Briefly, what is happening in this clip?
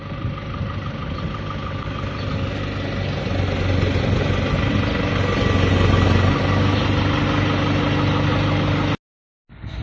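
Engine and machinery noise in several short stretches cut apart by brief silences. In one stretch a reversing alarm beeps at an even pace. In another, a forklift's engine runs with a steady low hum while it lifts a load.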